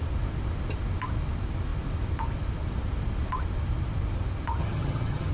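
Water dripping steadily, one small drop a little more than once a second, over a faint low hum.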